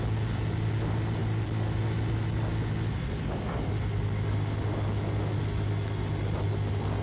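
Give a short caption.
Engine of a moving road vehicle running steadily at cruising speed, with a steady low hum and road noise.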